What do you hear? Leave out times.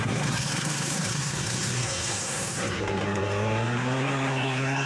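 Diesel engines of farm loaders at work.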